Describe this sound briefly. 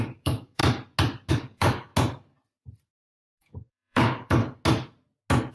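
A meat tenderizer pounding raw chicken slices on a wooden cutting board.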